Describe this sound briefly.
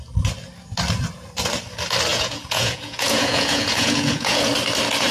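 Roller skate wheels rolling over rough asphalt: a gritty, clicking rattle that grows louder as the skater comes up close.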